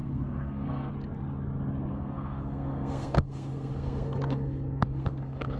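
Plastic lure boxes and bait jars being handled in a hard plastic tackle bucket: a few short clicks and knocks, the sharpest about three seconds in, over a steady low mechanical hum.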